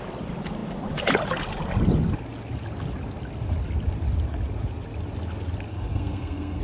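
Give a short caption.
Steady rush of river current flowing around a wading angler.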